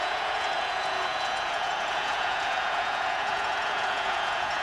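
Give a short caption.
Steady noise of a large stadium crowd, heard through a television broadcast.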